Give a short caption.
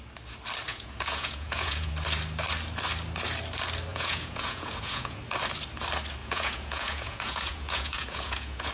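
A stack of paper banknotes being counted by hand.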